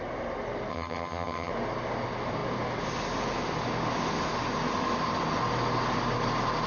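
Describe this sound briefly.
A diesel multiple unit running through the station, its engine drone and wheel noise growing louder as it approaches and passes.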